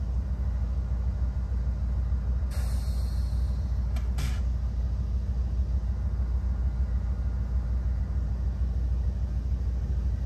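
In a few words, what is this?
diesel locomotive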